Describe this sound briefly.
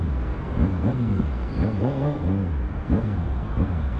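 Kawasaki Z900's 948 cc inline-four engine heard from the rider's seat. It runs steadily.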